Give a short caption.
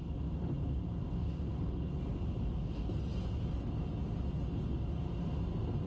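Car running along a road, heard from inside the cabin: a steady rumble of engine and tyre noise.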